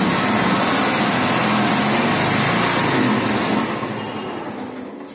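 Motorcycle engine running steadily on its first electric start after a new starter sprag clutch was fitted, starting smoothly. About four seconds in it is switched off and winds down to a stop.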